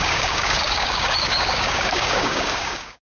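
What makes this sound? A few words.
stream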